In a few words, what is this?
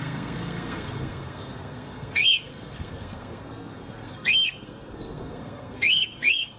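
cockatiel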